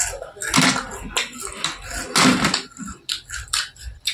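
Crisp fried papad being bitten and chewed: a series of dry crunches, the loudest about two and a half seconds in, followed by quicker small crackles near the end.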